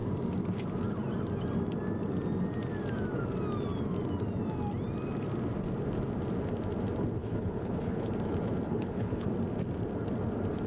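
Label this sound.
siren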